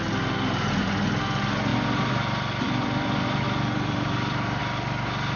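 Small gasoline engine of a compact skid-steer loader running steadily, its speed shifting slightly a few times.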